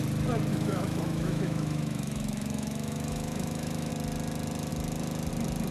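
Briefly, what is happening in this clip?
A walk-behind lawn mower's engine running steadily under mowing load.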